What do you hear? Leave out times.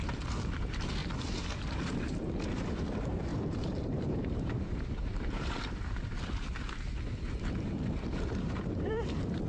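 Heavy wind rumble on a mountain bike's camera microphone while riding down a loose rocky trail, with the tyres crunching over rocks and the bike rattling throughout.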